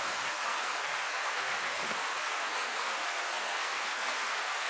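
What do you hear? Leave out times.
Shallow river water flowing over a submerged concrete causeway and spilling off its edge in small cascades.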